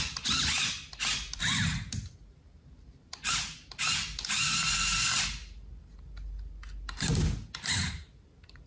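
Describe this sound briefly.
Lego Technic electric motor and gear train whirring in repeated starts and stops, with clicking from the gears, as the car drives under load up onto the suitcase.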